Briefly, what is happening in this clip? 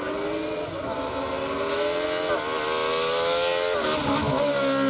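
Race car engine under full throttle climbing through the gears.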